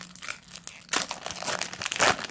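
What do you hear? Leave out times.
Foil wrapper of a trading-card sachet crinkling and rustling as it is opened and the cards are pulled out.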